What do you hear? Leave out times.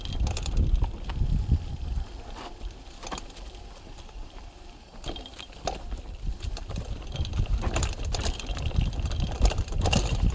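Mountain bike riding fast down a dirt forest trail: its tyres roll over dirt and roots, and the bike rattles and clacks over the bumps. Wind buffets the microphone as a heavy low rumble that rises and falls with speed.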